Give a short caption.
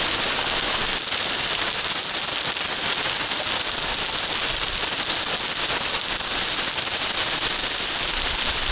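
Steady rain falling on rocks and water: a dense, even hiss.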